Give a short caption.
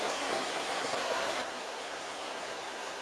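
Steady rushing of waterfalls pouring down rock into a pool.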